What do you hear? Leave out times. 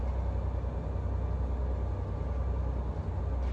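Tugboat's diesel engines running with a steady, deep drone.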